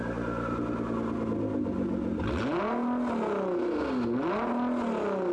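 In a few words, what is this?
car exhaust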